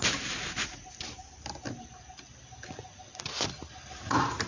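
Circlip pliers fitting a steel circlip onto the hub of a brush cutter clutch bell: light metallic scraping and small clicks, then one sharp click near the end as the clip snaps into its groove.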